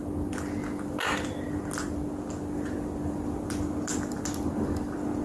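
Quaker parrots crunching dry pellets in their beaks: scattered small sharp cracks, with one louder crack about a second in, over a faint steady hum.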